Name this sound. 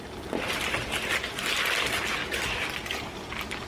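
paper wrapper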